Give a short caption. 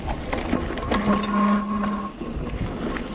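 Mountain bike rolling fast down a dirt singletrack, heard from a helmet-mounted GoPro: a steady rumble of wind on the microphone and tyres on dirt, with the bike clattering over roots and bumps.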